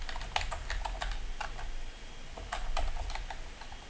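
Typing on a computer keyboard: an irregular run of short key clicks.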